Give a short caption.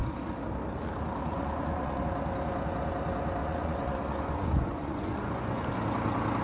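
Renault T460 tractor unit's 11-litre six-cylinder diesel engine idling steadily.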